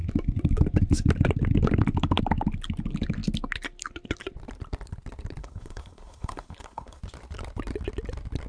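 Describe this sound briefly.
Fast close-microphone ASMR triggers.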